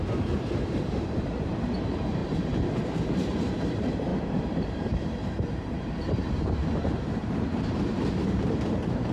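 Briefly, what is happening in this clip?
Freight train rolling past.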